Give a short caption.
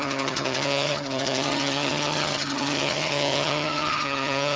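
BMW 328i straight-six engine held at high revs through a drift, its pitch wavering up and down, with tyres squealing.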